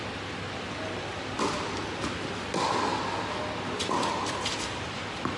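Tennis ball being struck by rackets and bouncing on a hard court during a rally: a few sharp hits, the loudest about two and a half seconds in.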